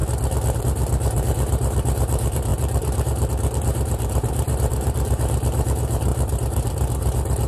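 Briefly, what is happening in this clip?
Chevrolet Trailblazer SS's LS2 V8 running through newly fitted Speed Engineering headers and Y-pipe.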